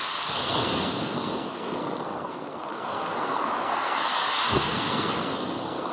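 Sea waves surging up a shingle beach and dragging back over the pebbles, swelling twice a few seconds apart.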